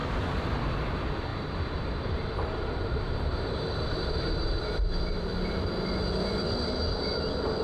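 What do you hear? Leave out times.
Bombardier E-class low-floor electric trams on street track: a tram passing close.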